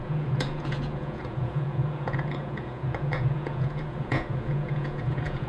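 A few scattered small clicks and taps as wires and a small screwdriver work at a plastic controller's screw-terminal block, the sharpest about four seconds in, over a faint low hum.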